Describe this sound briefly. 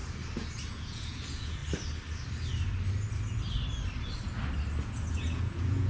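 Birds chirping and calling in short, scattered calls over a low, steady rumble.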